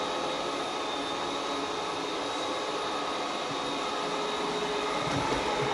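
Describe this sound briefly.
Ecovacs Deebot 901 robot vacuum cleaner running a cleaning pass, its suction fan and brushes whirring steadily with a faint whine as it drives around.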